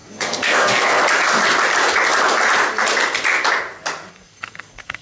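Small room of people applauding for about three seconds, then a few last scattered claps trailing off.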